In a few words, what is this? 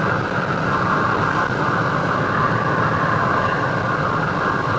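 car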